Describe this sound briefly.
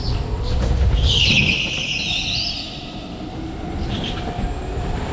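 Electric go-kart driven hard: a steady motor whine that rises and falls in pitch with speed over the rumble of hard tyres on a concrete floor.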